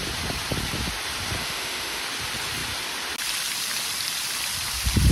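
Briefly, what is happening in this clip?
Steady rush of falling water from a small stepped cascade in a stream.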